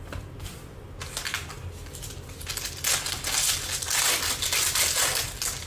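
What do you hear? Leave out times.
Gold foil Panini Prizm basketball card pack being handled and torn open by hand.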